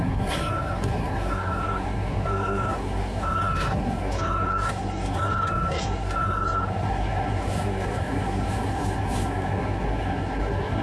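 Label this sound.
backup alarm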